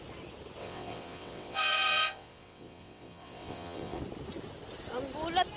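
A boat horn gives one short, loud toot about one and a half seconds in, over a steady rush of water and wind.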